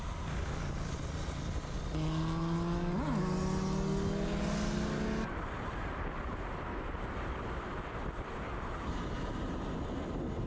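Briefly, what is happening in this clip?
Wind and tyre noise on a bike-mounted action camera while cycling.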